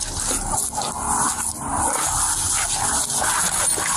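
Rustling and wind-like handling noise on a police body camera's microphone as the wearer moves, with faint scattered knocks.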